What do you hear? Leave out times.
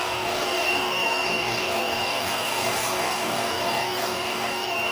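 HART Pet Glide vacuum cleaner running steadily with a motor whine.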